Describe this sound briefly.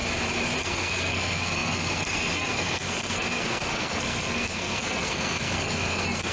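Commuter-train diesel locomotive idling at a station platform, a loud steady low hum.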